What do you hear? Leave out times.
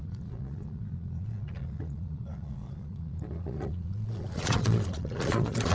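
Blue catfish flopping and splashing in the wet bottom of a canoe: scattered knocks and slaps over a steady low hum.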